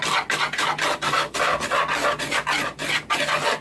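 Wire whisk scraping around a mixing bowl in quick, even strokes, about four a second, stirring dry flour and sugar and breaking up brown sugar clumps.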